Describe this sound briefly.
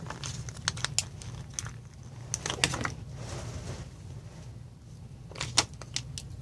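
Light crinkling and small sharp clicks of fingers handling a plastic-backed strip of craft pearls and pressing the pearls onto a paper card. They come in short clusters with pauses between.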